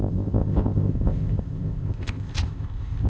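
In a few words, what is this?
wind and water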